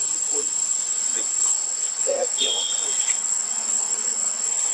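Steady, high-pitched, unbroken drone of insects calling in the trees, with a few faint short chirps about halfway through.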